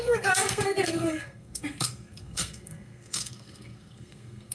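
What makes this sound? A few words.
countertop taps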